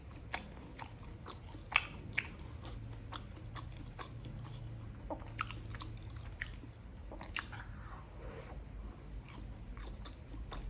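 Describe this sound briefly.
Close-miked chewing and biting of a mouthful of fried food, wet and crunchy, with scattered small clicks.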